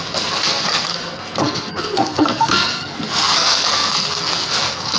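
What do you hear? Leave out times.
Plastic and paper packing material crinkling and rustling as a shipping box is unpacked by hand, with scattered small clicks and knocks.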